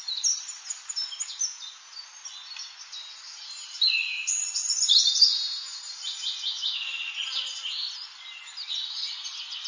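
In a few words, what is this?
bird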